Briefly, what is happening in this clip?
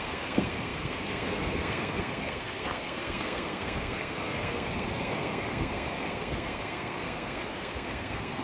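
Small surf breaking and washing up over a sandy beach, a continuous wash of water with wind gusting on the microphone.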